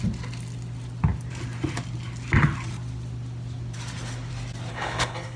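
Hands rubbing olive oil over the cut flesh of a spaghetti squash half, with soft squishing and handling noises and one sharp knock about two and a half seconds in.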